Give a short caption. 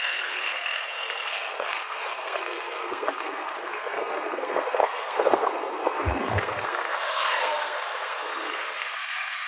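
Riding a motorcycle.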